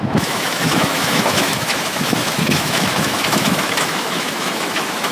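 Hailstones pelting down on a lawn and deck: a dense hiss full of sharp ticks from individual stones striking. There is a knock about half a second in, after which the sound turns brighter.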